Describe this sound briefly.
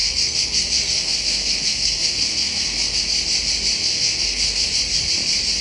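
Cicadas singing.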